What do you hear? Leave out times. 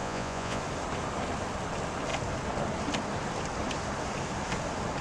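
Steady road and rain noise inside a car on a wet freeway: tyres hissing on the wet pavement, with scattered sharp ticks of raindrops hitting the windshield.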